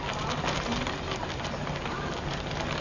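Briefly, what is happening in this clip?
Seafood hot pot broth simmering on a portable butane gas stove, a steady bubbling hiss, with scattered light clicks of chopsticks against the pot and noodles.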